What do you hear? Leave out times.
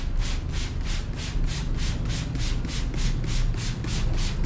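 Hands rubbing briskly through the hair and over the scalp in a head massage.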